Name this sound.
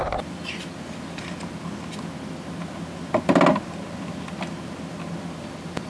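hammer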